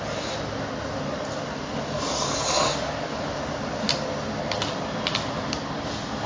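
Close-up eating sounds of cup noodles: a short slurp a little over two seconds in, then chewing with a run of small sharp clicks from the mouth and the spoon in the paper cup.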